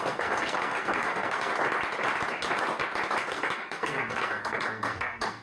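An audience applauding: many hands clapping densely, fading out abruptly just before the end.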